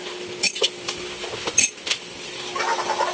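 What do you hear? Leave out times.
Dishes being washed by hand in a stainless steel sink.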